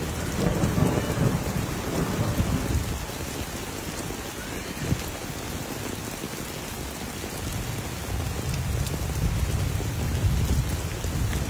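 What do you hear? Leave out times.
Heavy rain pouring on wet ground with long rolls of thunder.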